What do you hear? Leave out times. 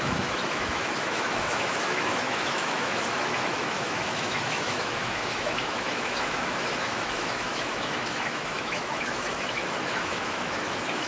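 Heavy rain falling steadily, an even hiss with scattered drop ticks.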